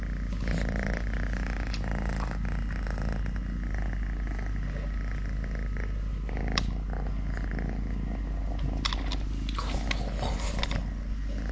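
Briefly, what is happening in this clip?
A kitten purring steadily, with brief scratchy noises now and then over it.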